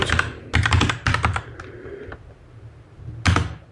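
Keystrokes on a computer keyboard as a password is typed: a quick run of key presses over the first two seconds or so, then a pause and one louder single stroke near the end.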